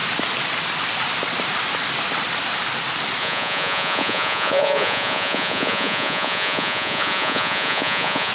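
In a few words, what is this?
river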